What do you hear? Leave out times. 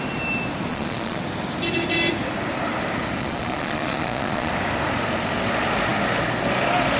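Steady road-vehicle engine and traffic noise.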